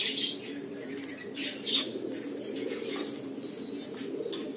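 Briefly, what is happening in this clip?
Lahore pigeons cooing steadily in a low wavering drone.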